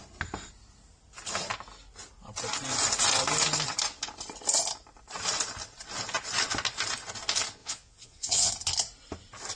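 Rough stones clinking against each other and clattering as they are dropped by hand into the plastic barrel of a small 1-pound rock tumbler. It comes in several rattling bursts, the densest about three to four seconds in and again near nine seconds.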